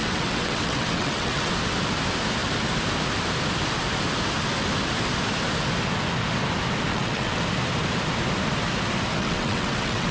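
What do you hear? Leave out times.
Ryumon Falls rushing over rock, heard close from the top of the waterfall: a steady, unbroken roar of falling water.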